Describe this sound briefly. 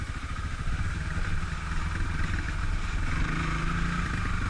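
Kawasaki KLX300 dirt bike's single-cylinder four-stroke engine running on a trail ride, revs rising and falling with the throttle.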